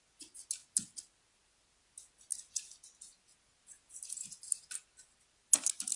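Scattered faint, sharp clicks and ticks in small clusters, coming thicker and a little louder near the end.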